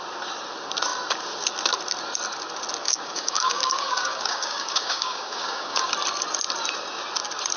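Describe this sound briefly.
Hawfinch cracking sunflower seeds at a feeder tray.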